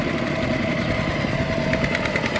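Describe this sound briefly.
Two-wheel walking tractor's single-cylinder diesel engine running hard under load, trying to drag a loaded rice trailer out of deep mud.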